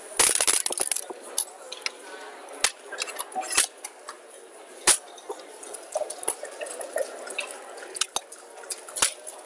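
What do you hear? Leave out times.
Backgammon checkers and dice clicking on the board as moves are played: sharp separate clicks throughout.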